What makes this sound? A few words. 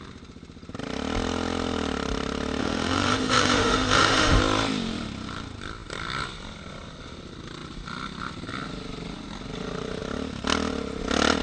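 motorcycle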